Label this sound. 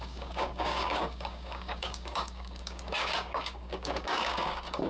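plastic packaging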